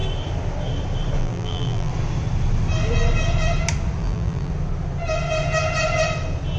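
Two vehicle horn honks, each held about a second, over a steady low traffic rumble, with a sharp click between them.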